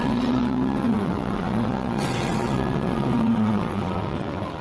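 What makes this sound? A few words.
wheel loader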